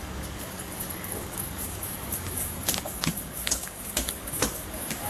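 Footsteps on a concrete floor: light, uneven clicks and taps, most of them between about three and five seconds in, over a steady hiss.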